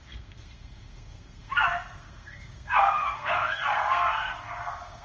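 Hound baying while running a scent trail: a short cry about one and a half seconds in, then a long, loud run of drawn-out bawling that fades into a weaker cry near the end.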